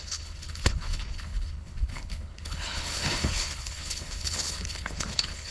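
Stone being handled among loose rock and dry leaves: a sharp knock about a second in, then a few seconds of scraping and rustling.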